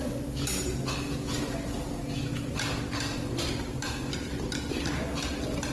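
Small metal pick clicking and scraping against a raw egg's shell as fragments are picked off the membrane: irregular light clicks, about one or two a second, over a steady low hum.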